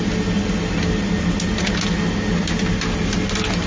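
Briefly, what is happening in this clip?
A steady low mechanical hum.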